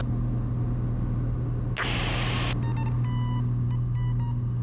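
Turbocharged engine of a Cessna TR182 at full takeoff power, heard as a steady low drone through the headset intercom. A single sharp click comes about two seconds in, followed by a quick run of short beeps lasting about two seconds.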